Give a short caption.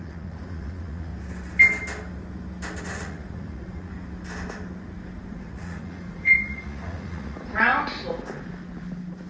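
Schindler 3300 machine-room-less traction elevator descending: a steady low hum of the car in motion.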